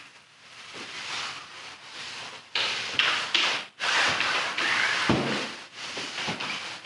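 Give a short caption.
A microfiber applicator mop swishing in irregular strokes over wet concrete as liquid densifier is spread, with the hiss of a hand pump-up sprayer wetting the floor.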